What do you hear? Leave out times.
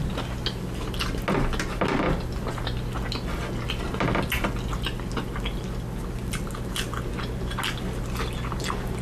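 A person chewing a mouthful of BBQ bacon burger, with scattered wet mouth clicks and smacks.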